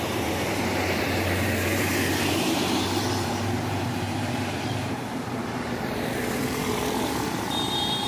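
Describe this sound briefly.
Road traffic.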